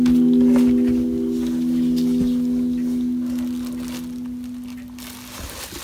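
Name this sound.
swift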